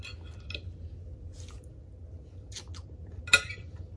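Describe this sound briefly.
Metal cutlery scraping and clinking on a plate as leftover food is picked at.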